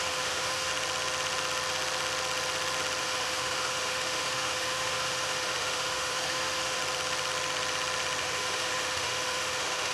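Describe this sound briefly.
Cine film projector running steadily: an even mechanical whirr with a constant hum and hiss that never changes.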